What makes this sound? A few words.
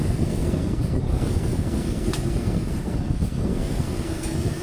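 printer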